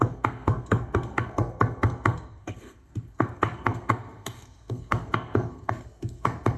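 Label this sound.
cleaver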